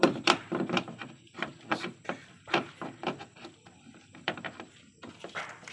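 Irregular clicks and knocks of plastic and metal parts as a Geely Panda's outside door handle is worked into its front door recess.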